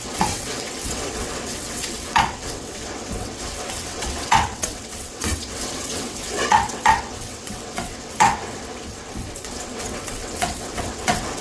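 Masala-coated shrimp sizzling in oil in a frying pan while being stirred with a steel spoon, which clinks sharply against the pan about five times.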